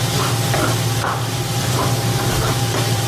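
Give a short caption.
Chopped onions and garlic sizzling in oil in a stainless steel frying pan, being sautéed until soft, with a spatula scraping and tapping the pan at irregular moments over a steady low hum.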